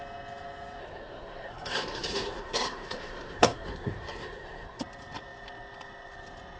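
Handling noises in a light aircraft's cockpit with the engine still off: rustling about two seconds in as a headset goes on, then several sharp clicks, over a faint steady hum.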